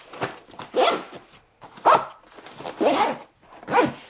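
A backpack zipper pulled shut in about four short strokes, roughly a second apart, with nylon fabric rustling between them as a soft bag is pressed inside.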